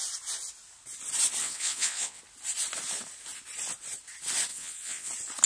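Nylon fabric of a folding bucket-style camping chair and its carry bag rustling and scraping in irregular bursts as the chair is stuffed into the bag by hand, with one sharp click near the end.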